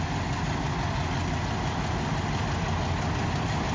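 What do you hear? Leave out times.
Indian-built ALCO diesel-electric locomotive running at low power as it rolls slowly toward the listener, its engine's steady low hum getting louder and fuller as it draws near.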